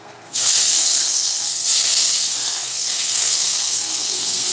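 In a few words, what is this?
frying food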